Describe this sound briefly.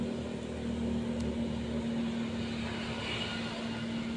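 Steady drone of an engine running at an even speed, holding one low pitch.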